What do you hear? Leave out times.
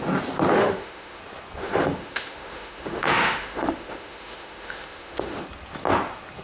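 Dobermann puppy gnawing a large bone on a hard floor: irregular chewing and scraping, with a few sharp knocks.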